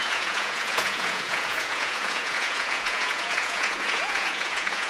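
Audience applauding: dense, steady clapping, likely a crowd-applause effect laid over the end credits.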